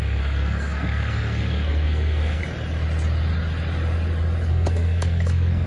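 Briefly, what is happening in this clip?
An engine running steadily with a low rumble, with a few light clicks over it.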